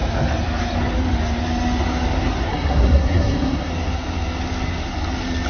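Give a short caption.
Diesel engine of a Cat hydraulic excavator running steadily as it digs and loads a dump truck.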